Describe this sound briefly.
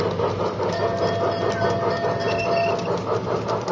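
Large-scale garden model trains rolling on the track.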